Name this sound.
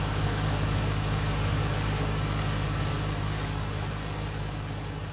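sawmill engine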